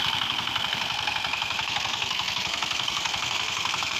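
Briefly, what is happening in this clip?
Single-cylinder diesel engine of a two-wheel power tiller running steadily under load as it works through a wet rice field, with a rapid, even firing beat.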